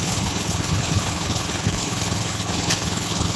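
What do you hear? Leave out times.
Small engine running steadily at a constant speed.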